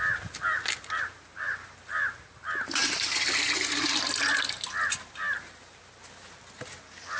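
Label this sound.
pouring water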